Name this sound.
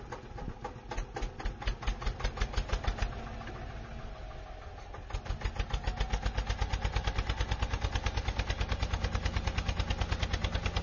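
tractor engine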